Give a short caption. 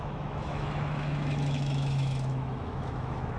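Heavy truck engines running steadily amid road traffic noise.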